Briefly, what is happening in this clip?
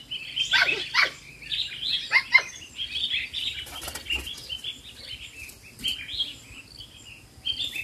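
Small birds chirping and twittering steadily all around.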